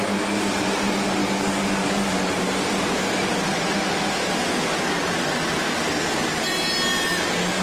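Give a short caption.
Steyr CVT 170 pulling tractor's engine running flat out under full load as it drags the weight sled, a loud steady drone over the roar of the tyres and dirt.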